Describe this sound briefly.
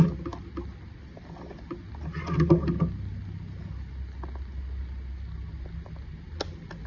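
Plugs and plastic connectors of a standing desk's control box cables being handled and pulled apart.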